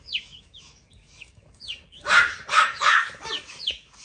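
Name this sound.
dog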